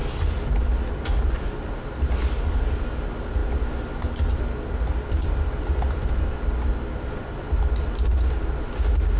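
Typing on a computer keyboard: irregular key clicks over a low background rumble.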